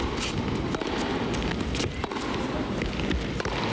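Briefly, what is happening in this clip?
Tennis rally.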